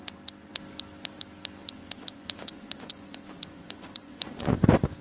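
Rapid, evenly spaced sharp clicking, about four clicks a second, stopping about four seconds in, followed by a short louder low rumble.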